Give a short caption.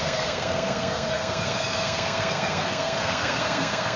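Pond paddlewheel aerator running steadily: a constant motor hum with one unchanging whine, over the wash of its paddles churning the water.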